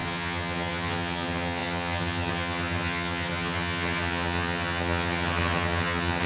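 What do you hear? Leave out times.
A narrowboat's engine running with a steady low hum as the boat passes on the river, under an even hiss of wind and water.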